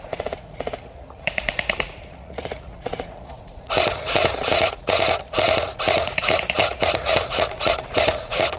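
Airsoft rifles firing rapid full-auto bursts. There are a few short, fainter bursts at first, then from about four seconds in a close, louder run of repeated bursts.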